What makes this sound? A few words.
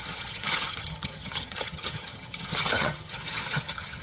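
plastic bag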